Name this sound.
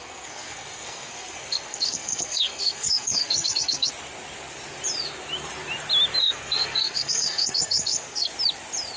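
white-eye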